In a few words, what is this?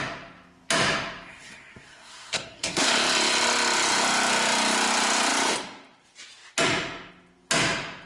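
air tool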